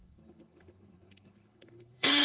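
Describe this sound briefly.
S-993A desoldering gun's built-in vacuum pump buzzing in four short bursts as the trigger is pulled, each one sucking molten solder out of a through-hole joint.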